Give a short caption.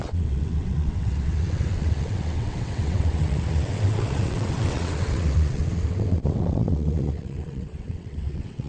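Wind buffeting the microphone over the steady wash of surf on a sandy beach.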